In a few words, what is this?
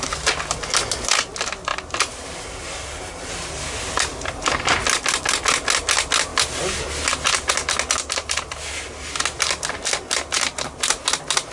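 spoon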